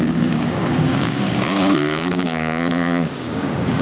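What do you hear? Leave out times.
Motocross bike engines revving hard, the pitch climbing and dropping again and again as the riders shift gears and roll on and off the throttle.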